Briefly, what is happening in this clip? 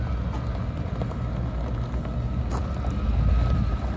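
2013 Ford F-150 pickup driving slowly past on gravel: its engine running with a steady low rumble, tyres crunching over the stones with scattered sharp pops.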